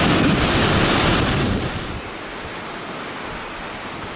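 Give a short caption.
Waterfall rushing loudly, running high after days of rain.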